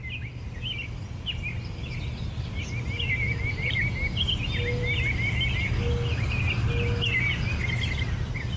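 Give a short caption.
Forest birds singing, many short chirps and trills overlapping, over a steady low background rumble.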